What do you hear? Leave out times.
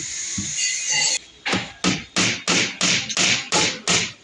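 Hammer driving nails.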